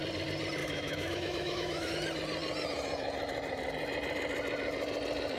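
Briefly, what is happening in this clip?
Small electric RC scale crawler's motor and gear train whining steadily as it crawls up a rock face.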